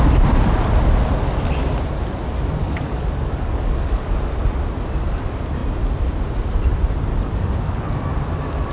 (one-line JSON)
{"title": "heiligenhaus, am steinbruch, tannenwind", "date": "2008-07-06 12:50:00", "description": "wind in grosser tanne, im hintergrund vorbeifahrt der kalkbahn, abends\nproject: :resonanzen - neanderland - soundmap nrw: social ambiences/ listen to the people - in & outdoor nearfield recordings, listen to the people", "latitude": "51.31", "longitude": "6.95", "altitude": "116", "timezone": "Europe/Berlin"}